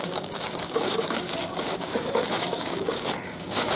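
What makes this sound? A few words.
plastic wrap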